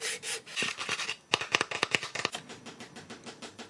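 The plastic shell of a cheap aftermarket battery grip for the Blackmagic Pocket Cinema Camera 4K/6K being handled close to the microphone, giving a quick, uneven run of small clicks and rubbing scrapes. The sound marks cheap, flimsy plastic.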